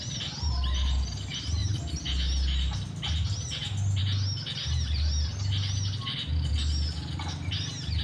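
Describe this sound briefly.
Small birds chirping rapidly and without pause, a dense stream of short high chirps.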